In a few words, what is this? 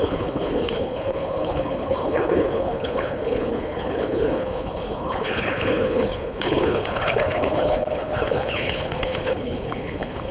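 pigeon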